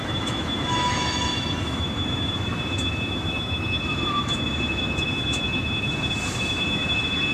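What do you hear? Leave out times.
Freight train cars rolling past with a steady low rumble of wheels on rail.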